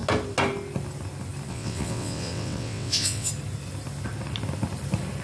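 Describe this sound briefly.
Mustard seeds popping in hot sunflower oil in a stainless steel pot: irregular sharp pops, some with a short metallic ring, over a steady low hum. The popping shows the oil is hot enough for the tempering.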